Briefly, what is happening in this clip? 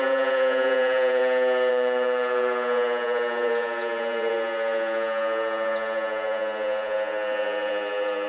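DS977 civil-defence motor siren winding down after its test alarm: its tone slides slowly and steadily lower in pitch and fades as the rotor coasts to a stop.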